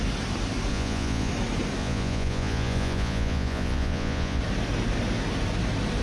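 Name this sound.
background noise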